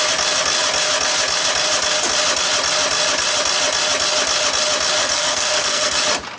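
Cub Cadet riding mower's electric starter cranking its flooded engine, a steady run of about seven seconds that stops abruptly near the end.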